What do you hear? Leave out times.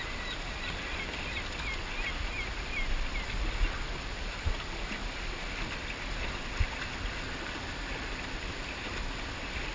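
Water washing and lapping along the hull of a small sailing dinghy under way, over a low rumble.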